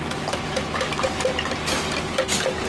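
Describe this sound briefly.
Wire whisk beating a large batch of raw eggs in a stainless steel pot.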